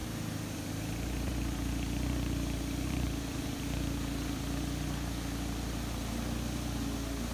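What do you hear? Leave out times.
Sino Star S9 touchless car wash machine running on a car, a steady mechanical hum with the hiss of its spray.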